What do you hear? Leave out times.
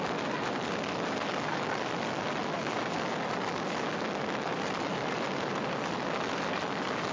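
Massed barrage of voladores (Asturian sky rockets) bursting overhead, so many bangs at once that they merge into one loud, continuous din.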